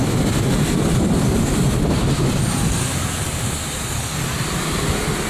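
Low rumbling road noise from a vehicle riding through city traffic: engine and tyre noise with wind buffeting the microphone.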